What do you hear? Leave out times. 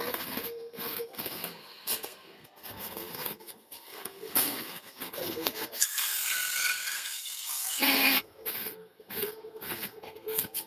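Stick (arc) welding on steel rebar, crackling and sputtering in short irregular bursts.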